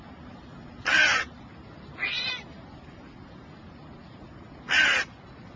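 A crow cawing: two loud short caws about four seconds apart, with a quieter, wavering call between them.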